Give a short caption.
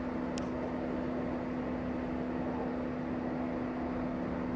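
An engine running at a steady speed, a constant hum over a rushing hiss.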